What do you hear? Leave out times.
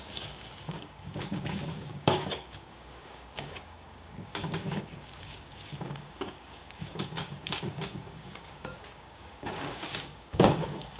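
Large curved butcher's knife slicing and scraping through fat on a beef chuck against a plastic cutting board, with soft knocks as the meat is handled.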